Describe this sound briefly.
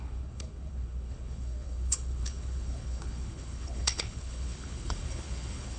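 A screw being turned by hand with a screwdriver into a pine block through a pre-drilled pilot hole: scattered sharp clicks and small ticks of the driver and screw at irregular spacing, over a low steady hum.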